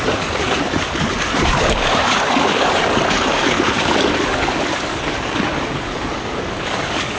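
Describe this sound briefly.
Steady rushing of flowing water, as of a stream, with its texture changing abruptly a few times.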